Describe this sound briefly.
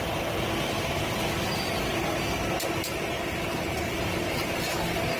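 Rotisserie chicken grill running: a steady mechanical rumble with a constant hum from the turning spits and their drive.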